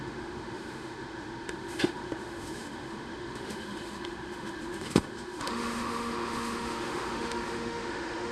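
Handling noise from a phone and its cardboard box: a few light clicks, then one sharp click about four and a half seconds in. Under them runs a steady background hum, which gets louder with a few steady tones just after the sharp click.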